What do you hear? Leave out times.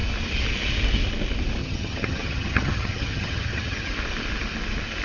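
Mountain bike rolling along a dirt trail: steady tyre and trail noise with wind buffeting the microphone.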